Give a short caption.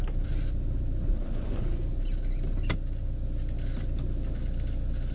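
Camper van driving, a steady low engine and road rumble with a few sharp clicks.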